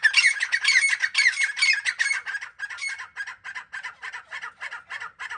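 Francolins (teetar) calling: a fast run of short, sharp, squawking notes, several a second, loudest in the first half and growing fainter toward the end.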